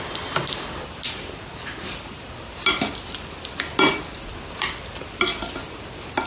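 A spoon clinking and scraping against a bowl while scooping up mung bean stew: about ten sharp, scattered clinks, a few ringing briefly.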